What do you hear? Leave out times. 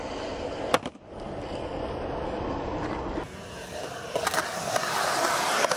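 Skateboard wheels rolling on smooth concrete with a steady grinding rumble, broken several times by sharp wooden clacks of the tail popping and the board landing from ollies.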